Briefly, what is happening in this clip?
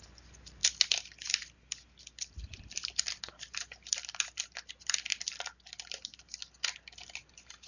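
A 1991 Fleer basketball wax pack being torn open by hand: a dense run of crinkling and crackling from the paper wrapper.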